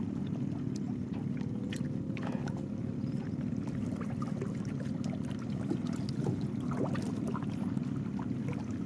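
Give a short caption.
A boat motor running steadily, with scattered short clicks and splashes of water.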